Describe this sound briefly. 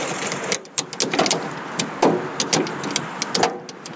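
Irregular metallic clicks and clunks from a 1955 Ferguson TO35 tractor's control levers being worked by hand, with the engine not running.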